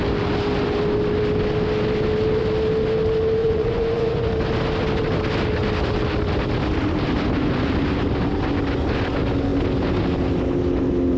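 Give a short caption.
Motorcycle engine running steadily at highway cruising speed, with wind rushing over the microphone.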